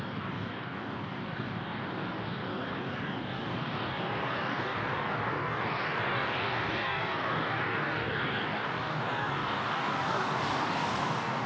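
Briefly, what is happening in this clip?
Jet engines of a Boeing 777 freighter, its twin GE90 turbofans, giving a continuous rushing rumble.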